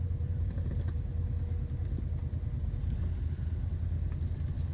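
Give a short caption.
Kawasaki KVF 750 Brute Force quad's V-twin engine idling steadily, close to the microphone.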